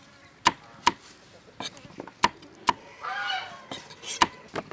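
Knife slicing bell peppers on a round wooden chopping board: irregular sharp knocks of the blade striking the board, several in pairs about half a second apart. About three seconds in, a brief pitched call of about half a second cuts across.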